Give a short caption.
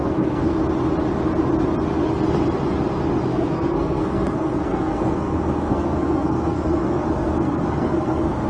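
Steady cabin noise of a Boeing 737 in flight: the drone of its jet engines and the rush of air past the fuselage, with a constant hum underneath.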